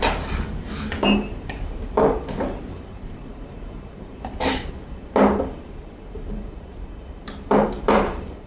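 Ceramic mug and plastic stand knocking and clinking on a tabletop as they are handled and set down: a string of separate knocks, two close together near the end.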